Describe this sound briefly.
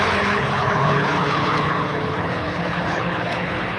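Drag car's engine at full throttle, accelerating away down the quarter-mile strip and slowly fading with distance.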